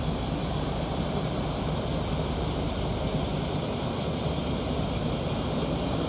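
Steady outdoor ambience: wind rumbling on the microphone under a continuous high-pitched hiss.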